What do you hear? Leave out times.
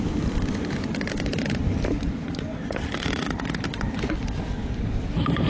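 Plastic bottle of tire sealant squeezed into a flat motorcycle tire's valve, with scattered crackles and clicks from the plastic.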